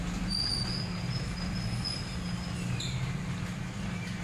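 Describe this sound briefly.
A steady low mechanical hum.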